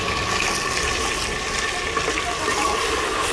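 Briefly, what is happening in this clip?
Garlic, ginger and green chilli paste sizzling in hot oil in an aluminium pressure cooker: a steady frying hiss with scattered crackles.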